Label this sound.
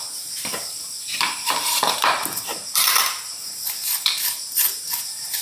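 knife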